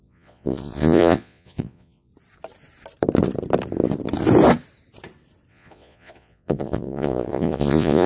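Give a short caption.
Floorball shots: a plastic stick blade drags and flicks a floorball across a wooden board, over and over.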